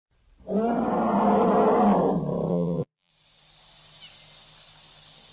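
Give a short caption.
A herd of goats bleating, many overlapping calls, for most of the stretch. Later come a run of loud, high calls that rise and fall.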